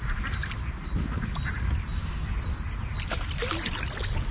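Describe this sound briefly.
Water splashing and dripping as a jack pike is lowered into the river and let go beside a float tube.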